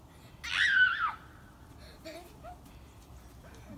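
A small child's high-pitched squeal, its pitch wavering up and down, lasting under a second about a second in.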